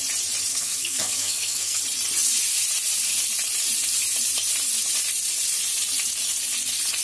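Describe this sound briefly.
Turmeric-and-salt-marinated tangra fish frying in hot oil in a metal kadai, a steady loud sizzle.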